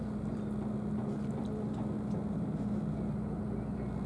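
A motor running steadily with an even low hum that does not change.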